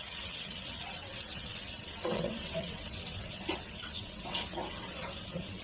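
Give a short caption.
A besan-battered pointed gourd (potol) slice sizzling in hot oil in a frying pan. The sizzle starts suddenly just after the slice goes in and eases off slowly, with scattered crackles and pops.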